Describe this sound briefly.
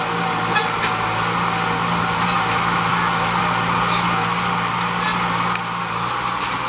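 Kubota M6040SU tractor's diesel engine running steadily under load as it pulls a disc harrow through dry soil.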